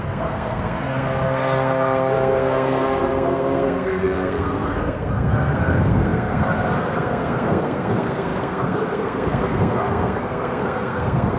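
Race car engines passing at speed. For about five seconds one engine holds a steady note. Then a rougher, noisier engine sound comes in as a Porsche 935 race car goes by.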